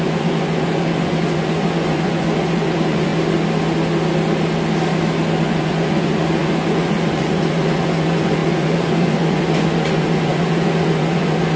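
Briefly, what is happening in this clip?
Air scrubber fan running: a steady low hum with an even rush of moving air, and a few faint knocks from debris being handled.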